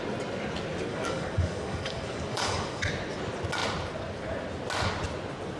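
Badminton rackets striking a shuttlecock back and forth in a rally: four sharp hits between about two and a half and five seconds in, over faint hall ambience.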